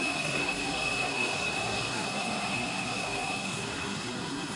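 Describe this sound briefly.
A New York City Subway 2 train, R142 cars, pulling away from the station down the tunnel.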